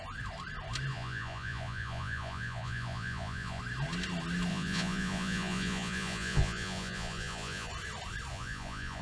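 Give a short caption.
Pierce fire engine's siren sounding while the truck drives to a call, heard from inside the crew cab.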